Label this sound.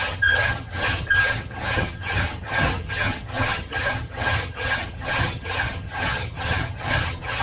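hand saw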